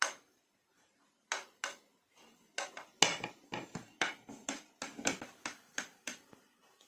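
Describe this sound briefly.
Plastic rice paddle patting and tapping a mound of cooked rice on a plastic plate.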